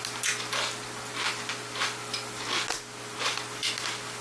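Scattered small clicks and ticks, with one sharp, louder click about three seconds in, over a faint steady low hum.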